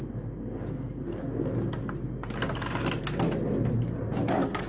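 Clear plastic blister packaging crackling and clicking as a model is worked out of it by hand, a dense run of small plastic clicks that grows busier in the second half.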